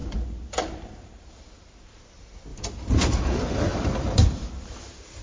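Vintage Flohr traction elevator's doors and mechanism: a clunk with a low rumble at the start and a click about half a second in. About two and a half seconds in comes another click, then a louder rattling slide that ends in a sharp bang.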